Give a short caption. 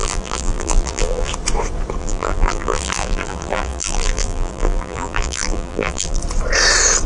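Close-miked biting and chewing of spicy grilled skewers, an octopus tentacle among them: a steady run of wet, smacking chewing and crunching clicks.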